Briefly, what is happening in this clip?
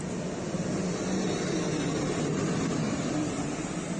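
InRail electric locomotive running light past the platform, with no wagons: a steady hum over the rumble of its wheels on the rails.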